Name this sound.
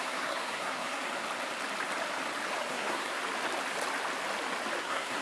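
stream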